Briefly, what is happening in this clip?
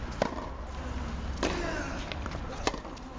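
Tennis rally on a hard court.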